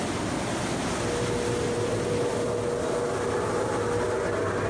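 Automatic car wash running: water spraying and spinning cloth wraparound brushes make a steady rushing wash of noise. A steady mechanical whine from the wash machinery comes in about a second in and grows stronger.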